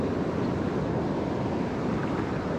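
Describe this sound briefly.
Steady rush of fast-flowing river water around a drifting raft.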